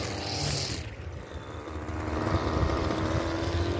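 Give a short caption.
Gas string trimmer running at high revs and cutting grass.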